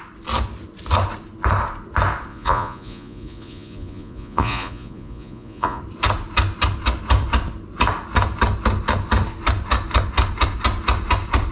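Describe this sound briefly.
Chef's knife chopping fresh leafy herbs on a wooden cutting board.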